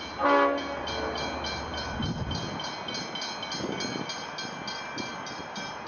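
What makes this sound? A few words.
train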